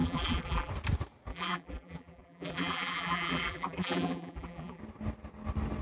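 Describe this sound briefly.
Wind buffeting the microphone in gusts.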